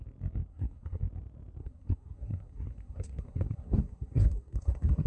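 A vehicle driving, heard as a low rumble of road noise with irregular low thumps.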